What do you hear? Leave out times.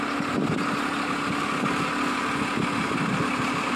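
Semi truck's diesel engine idling steadily, with a few sharp knocks.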